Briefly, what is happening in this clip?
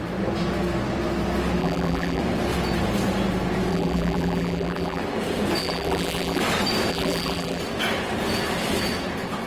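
Heuliez GX 137 city bus on the move, its engine and transmission pitch rising and falling as it speeds up and slows.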